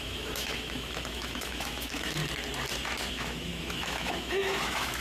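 Light crinkling and scattered faint clicks of a plastic packet of whole cloves being handled and shaken out over a pot.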